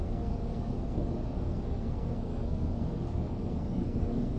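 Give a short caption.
Steady running noise inside a commuter train: low rumble of wheels on rail with a faint steady motor hum.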